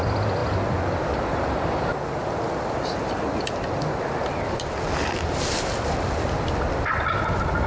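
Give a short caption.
Wild turkey gobblers gobbling.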